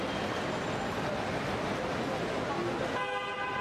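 A car horn sounds once near the end, a single held tone about a second long, over a steady din of traffic and chatter.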